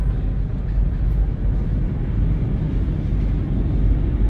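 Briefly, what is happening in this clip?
Sci-fi spaceship ambience: a steady deep engine-like rumble with a haze of machinery noise, and indistinct voices murmuring underneath.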